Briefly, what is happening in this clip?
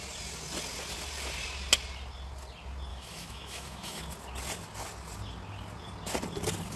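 Outdoor ambience with a low rumble and a few faint clicks.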